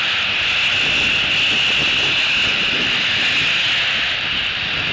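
Steady hiss of rain falling, with wind moving through the pine needles.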